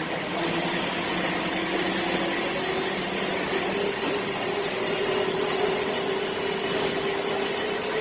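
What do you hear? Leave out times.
Interior of an Ikarus 260 city bus.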